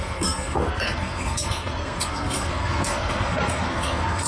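Eating at a table: chewing, with scattered light clicks and clinks of chopsticks and a spoon against plates and bowls, over a low steady hum.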